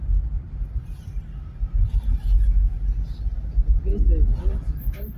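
Low, steady rumble of a car driving, heard from inside the cabin: road and engine noise. A faint voice comes in about four seconds in.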